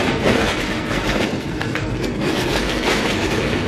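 Rustling and scratching of hands working at a cardboard gift box and its paper seal, trying to open it without tearing the seal.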